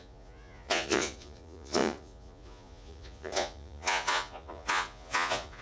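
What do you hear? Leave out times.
Irregular sharp knocks and clacks as a mahogany board and a bench clamp are handled and set down on a perforated workbench top, about eight in all.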